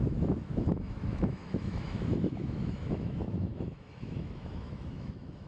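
Wind buffeting the microphone in irregular low gusts over a steady low rumble. It eases off in the last couple of seconds.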